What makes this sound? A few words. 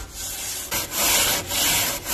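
scouring pad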